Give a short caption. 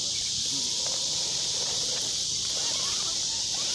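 A steady, high-pitched chorus of night insects chirring without a break, with faint voices in the distance.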